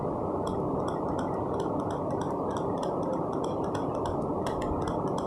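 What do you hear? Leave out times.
Green chilli, ginger and garlic paste frying in oil in an aluminium pressure cooker while a metal spatula stirs and scrapes the pan.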